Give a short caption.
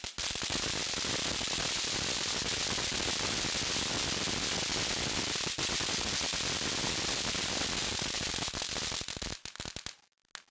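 Starline magic fountain ground firework burning: a few sharp crackles.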